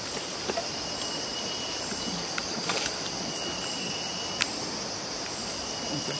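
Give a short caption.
Tropical rainforest insect chorus.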